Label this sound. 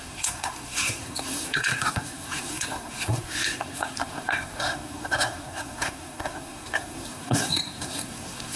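engine parts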